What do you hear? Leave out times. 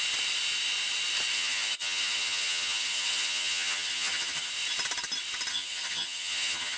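Hand hammer striking a hot 5160 steel knife blade on an anvil during forging.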